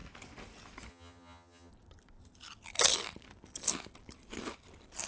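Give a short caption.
A person biting and chewing crunchy food.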